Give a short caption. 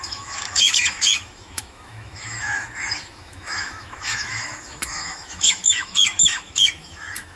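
Birds chirping and calling in repeated bursts of quick calls, with a low rumble at times underneath.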